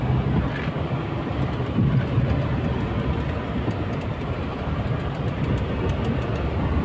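A Tata Nano's small rear-mounted two-cylinder engine running as the car drives slowly over a rough, unpaved track, heard from inside the cabin as a steady engine and road rumble. There is a single thump about two seconds in.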